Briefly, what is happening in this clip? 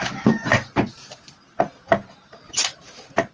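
Cordless impact driver driving screws into a pine board: four spells of motor whine and rapid hammering.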